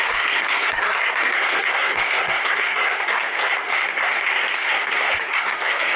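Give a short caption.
A roomful of people applauding.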